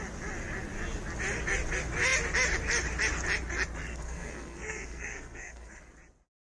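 A flock of ducks and geese calling, with many overlapping honks and quacks. The calls swell in, are densest around two seconds in, then fade away and stop about six seconds in.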